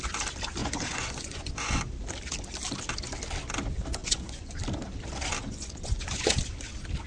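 Wind rumbling on the microphone and water moving against a small fishing boat at sea, with a few short knocks scattered through.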